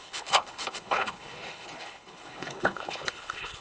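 A sharp click about half a second in, then a brief scrape and a few faint small clicks as hands work the riding mower's deck linkage and its plastic keeper into place.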